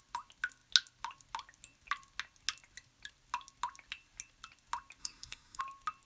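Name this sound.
background track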